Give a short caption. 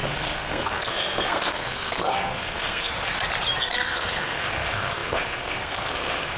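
Pruning shears snipping okra pods from the stalks.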